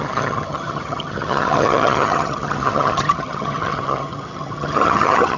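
Shallow river water lapping and washing at the shoreline, with a louder wash a little after four and a half seconds in.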